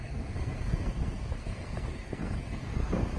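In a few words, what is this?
combine harvester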